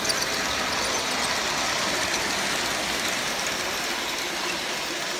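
G scale model train running past close by: the steady rolling rattle of its cars' wheels on the track, easing slightly toward the end.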